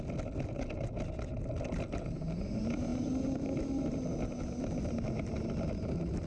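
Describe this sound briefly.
Onboard sound of a Freewing A-10 RC jet's twin electric ducted fans and rushing air as it comes in to land.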